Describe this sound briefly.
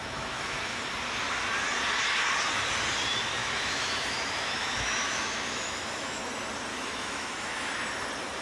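Jet airliner engine noise.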